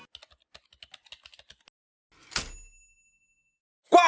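Quick, light typing clicks, a dozen or more in about a second and a half. After a short pause comes a single bright ding that rings for about a second.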